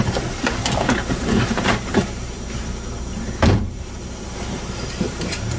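Inside a car: scattered small knocks and rustling from people shifting in the seats, then one loud sharp thump about three and a half seconds in, over the low rumble of the car.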